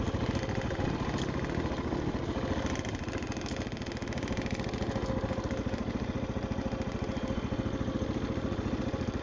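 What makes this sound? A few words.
dirt bike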